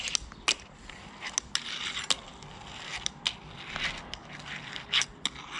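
A fingerboard ridden by fingers over the hard painted surfaces of a fingerboard park: small wheels rolling and the deck scraping along ledges, with about a dozen sharp, irregular clacks as the board pops, flips and lands.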